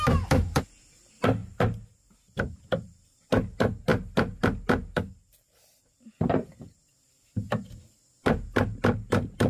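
Repeated sharp blows of a tool on wood, like chopping or hammering, in quick runs of several strikes about four a second with short pauses between runs.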